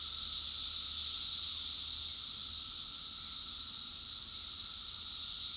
Sedgwick Ave, Gettysburg, PA, USA - Cicadas Brood X 2021
Brood X Cicadas 05 May 2021, recorded near Little Round Top in the Gettysburg National Military Park.
The insects were active and loud. There was some distant traffic which was mostly drowned out by the cicadas.
Sound Devices MixPre-3 v2.
AT 3032 omni mics spaces about 2 meters with Roycote baseball wind covers and fur over that.
Pennsylvania, United States, May 2021